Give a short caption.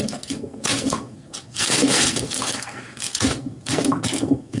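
Aluminium foil crinkling in irregular bursts as it is pressed and tucked around the rim of a lidded pot.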